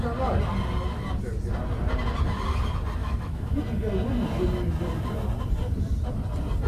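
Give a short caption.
Snowdon Mountain Railway steam rack locomotive pushing the passenger carriage, heard from inside the carriage: a loud, steady low rumble, with passengers' voices over it.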